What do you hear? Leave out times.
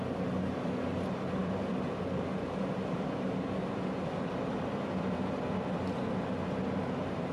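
Steady drone of heavy diesel construction machinery: an earth drill rig boring a foundation pile hole, with an excavator running nearby. It is a constant engine hum with a few steady low tones.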